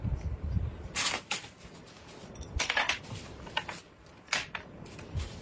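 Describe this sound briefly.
Plates and dishes being handled and set down on a table.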